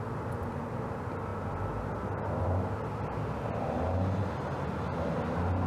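Steady outdoor background rumble on the camera's microphone, swelling a little in low rumbles a few times.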